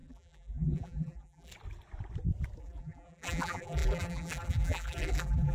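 Splashing and sloshing in shallow, muddy fish-pond water, soft and sparse at first, then suddenly much louder and busier about three and a half seconds in.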